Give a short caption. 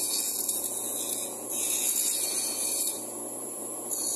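Bench grinder running with a steady low motor hum while the steel end of a pressure-cooker handle bracket is pressed against the wheel, a loud high grinding hiss with sparks.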